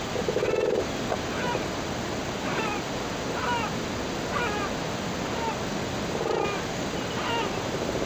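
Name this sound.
frog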